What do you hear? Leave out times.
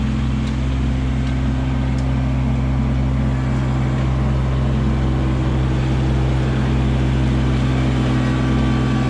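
Kubota LX2610 compact tractor's three-cylinder diesel engine running steadily as the tractor drives up, growing slightly louder as it approaches.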